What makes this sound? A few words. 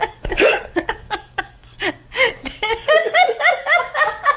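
laughter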